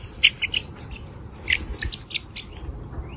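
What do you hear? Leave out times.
Young chicks peeping: a run of short, rising chirps, several at a time.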